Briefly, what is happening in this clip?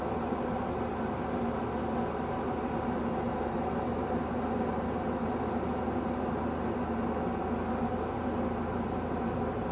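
Light sport plane's piston engine and propeller running steadily in cruise flight, a constant drone heard from inside the cockpit.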